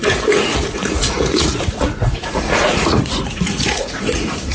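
Alaskan malamute chewing and tearing at a chunk of raw meat held in a person's hands, an irregular run of short smacks and clicks.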